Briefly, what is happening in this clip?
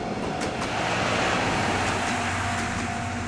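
Japanese level-crossing warning bell ringing in rapid, even strokes while the SL Paleo Express passes: the C58 363 steam locomotive and its passenger coaches, wheels rumbling and clicking over the rail joints.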